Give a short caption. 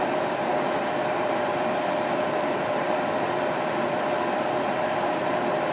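Steady whir of a water-cooled PC's cooling: two San Ace 3,000 rpm radiator fans and a D5 pump running, with a steady humming tone through the whir.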